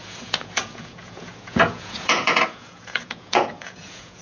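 Metal clicks and knocks from handling a Husqvarna 550 chainsaw's clutch side cover and bar-nut area by hand and with a tool. There are several sharp strikes, with the loudest in a quick cluster of three a little past the middle.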